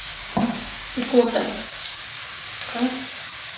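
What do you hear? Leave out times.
Sliced onions sizzling steadily as they fry in oil in a nonstick pan.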